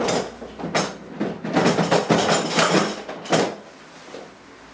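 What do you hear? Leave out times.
Hard plastic clicks, knocks and rattles from a Husky Connect stacking tool box as the grey latches are worked and the top organizer box is unlatched and lifted off the stack.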